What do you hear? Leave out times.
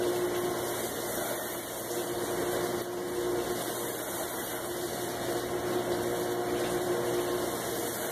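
Commercial hood-type dishwasher running with its hood raised, its magnetic door switch bypassed: the pump hums steadily under a constant hiss of water spraying out of the open wash chamber onto the stainless steel.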